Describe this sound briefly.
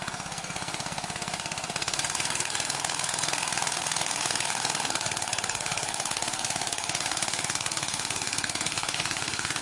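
Engine of a Thai longtail boat running at speed as the boat motors past.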